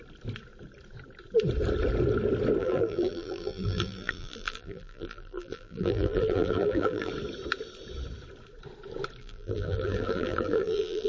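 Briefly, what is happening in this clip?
Underwater recording beneath a docked boat's hull.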